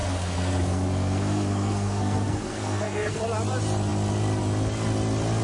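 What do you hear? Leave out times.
Quad bike (ATV) engine running under way on sand, holding steady revs with its note stepping up and down.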